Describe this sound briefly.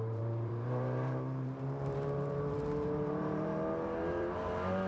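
A Volkswagen Golf R's turbocharged four-cylinder engine accelerating hard, heard from inside the cabin.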